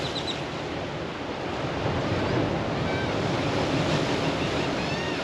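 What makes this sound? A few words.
ocean waves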